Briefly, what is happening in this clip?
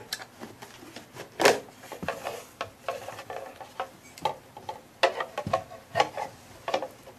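Plastic chassis halves of a Ludlum Model 9DP ion chamber meter being pulled apart by hand: irregular clicks, knocks and rubbing scrapes.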